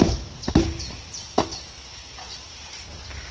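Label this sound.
grill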